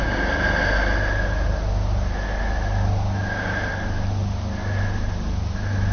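Steady low rumble of distant motorway traffic, with a faint high whistling note that comes and goes about once a second and one sharp click near the end.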